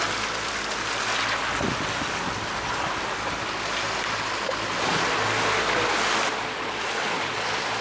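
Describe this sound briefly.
A small speedboat's engine running, with water rushing along the hull and wind on the microphone.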